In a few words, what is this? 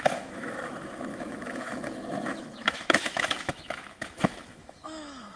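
skateboard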